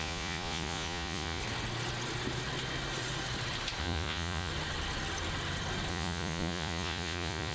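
1989 Toyota Celica GT4's turbocharged four-cylinder engine pulling hard under the loud rush of gravel and road noise, heard from inside the car at stage speed. The engine note steps up and down a few times with throttle and gear changes, with scattered clicks of stones hitting the car.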